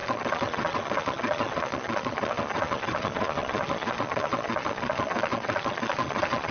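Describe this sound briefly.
Huber steam traction engine running steadily, belted to an antique sawmill, with a fast, even run of mechanical beats and rattle.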